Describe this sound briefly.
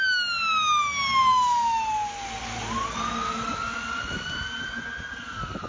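Fire engine siren in wail mode.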